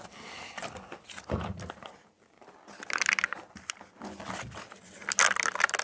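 Foil-faced sound-deadening mat crinkling and crackling as it is handled and pressed by hand onto the underside of a stainless steel sink, in irregular bursts that are densest about three and five and a half seconds in.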